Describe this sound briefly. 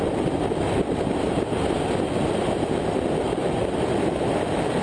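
Steady rush of wind and road noise from a car cruising at highway speed, picked up by a camera mounted on its hood.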